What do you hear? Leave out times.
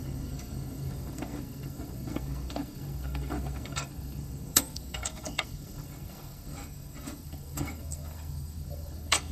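Scattered small clicks and taps of hands handling a heat press's temperature-sensor cable and its plastic plug connector, a few sharper clicks among them, over a steady low hum.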